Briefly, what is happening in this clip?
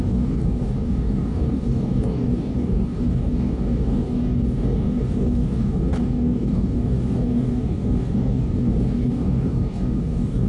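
Steady low rumble of an Airbus A321neo's CFM LEAP-1A engines at taxi power, heard from inside the cabin, with a faint steady whine above it.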